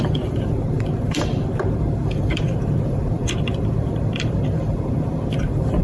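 Scattered small clicks and taps of a brake lever assembly being handled and fitted on an electric scooter's handlebar, with one sharper click about a second in.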